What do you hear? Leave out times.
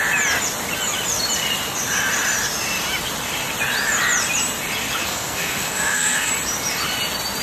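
Birds chirping over a steady background hiss, many quick high chirps.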